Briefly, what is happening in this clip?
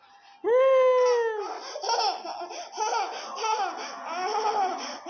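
A one-year-old boy laughing loudly.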